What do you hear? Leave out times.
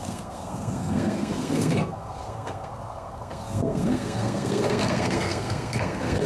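Kitchen handling sounds as raw yellowtail fillets are moved about on a plastic cutting board: soft rubbing and shuffling, with scattered sharp knocks and clacks of the board and utensils.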